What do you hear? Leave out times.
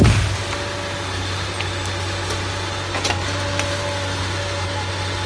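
John Deere wheeled timber harvester running steadily under load with a constant engine hum, as its harvester head grips and fells a pine.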